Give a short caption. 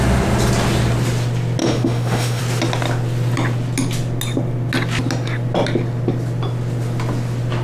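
Dishes and metal utensils clinking and knocking during food preparation, scattered irregularly.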